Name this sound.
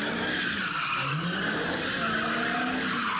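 car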